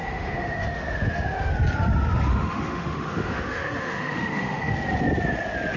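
Emergency vehicle sirens wailing: two tones slowly rising and falling out of step, crossing each other, over low rumbling street noise.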